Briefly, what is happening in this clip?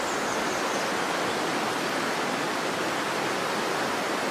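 River water rushing steadily over rocks, an even, unbroken noise.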